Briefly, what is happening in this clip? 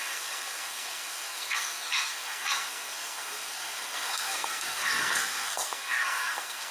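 Egyptian geese calling.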